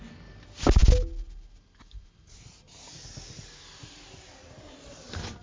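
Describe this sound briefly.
Knocks and rubbing on a car's interior door trim.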